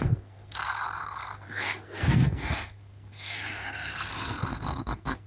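Sharpie marker being drawn across sketchbook paper in several short strokes, a soft scratchy hiss with gaps between the strokes. A short low sound about halfway through, and a few light clicks near the end.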